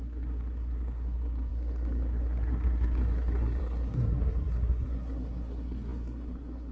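A car driving past on a wet road: its engine and tyre noise swell to a peak about four seconds in, then fade. A steady low hum runs underneath.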